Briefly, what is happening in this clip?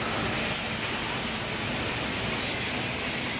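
Industrial vacuum cleaner running in a glass bottle plant, its even hiss-like rush merged with the steady noise of the forming machinery. It runs without a break, with a faint hum that comes and goes underneath.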